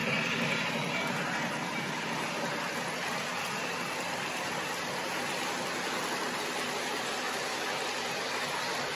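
Model passenger cars of a Lionel O-gauge train rolling past at high speed, their wheels making a steady rushing rattle on the three-rail track.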